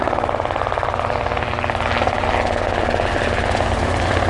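Helicopter rotor blades chopping in a fast, steady beat, loudest in the first second.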